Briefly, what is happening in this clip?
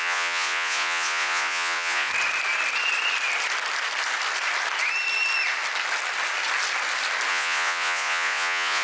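Audience applauding steadily and without a break in a large hall.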